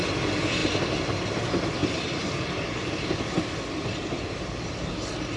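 Narrow-gauge train running along the track, a steady clatter with a few sharp knocks. It dies away over the last second or so.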